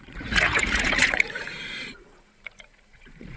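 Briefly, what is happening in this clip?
Scuba diver breathing through a regulator.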